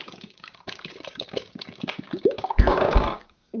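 Thick slime squeezed out of a plastic bottle: a run of small wet pops and crackles, then a louder, longer squelch about three seconds in as the mass comes out.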